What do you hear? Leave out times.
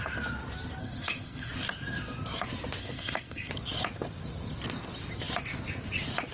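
Knife slicing a carrot on a wooden stump chopping block.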